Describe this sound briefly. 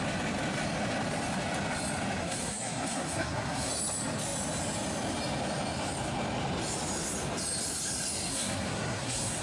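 Freight cars of a mixed manifest train rolling steadily over a steel girder bridge: continuous steel wheel-on-rail noise from the passing boxcars and tank cars.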